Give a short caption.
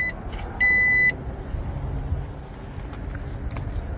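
A 2017 Jeep Grand Cherokee's power liftgate sounding its warning chime.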